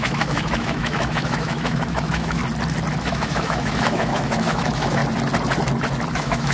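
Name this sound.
water splashing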